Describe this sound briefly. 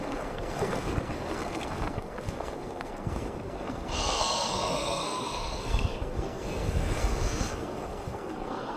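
Rushing river water swirling around a wading angler, with wind buffeting the microphone.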